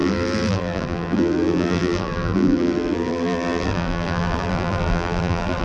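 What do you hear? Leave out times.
Dirt bike engine ridden hard, its pitch climbing again and again as the throttle opens and dropping back between pulls, with short lifts off the throttle a few times.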